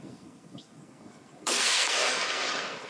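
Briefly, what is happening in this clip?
Two short elk cow-call mews, each sliding down steeply in pitch.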